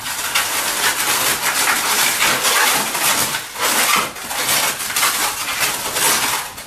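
Long latex modelling balloons squeaking and rubbing together in the hands as a small bubble on the end of a stem balloon is twisted into the petals of a balloon flower, easing off near the end.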